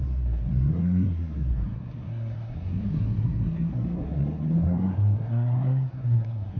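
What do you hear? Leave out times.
A motor vehicle's engine accelerating close by, its pitch rising several times as it revs up.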